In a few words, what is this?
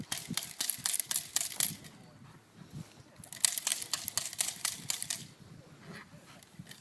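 bite sleeve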